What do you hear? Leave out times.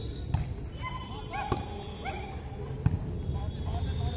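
Volleyball being struck during a rally.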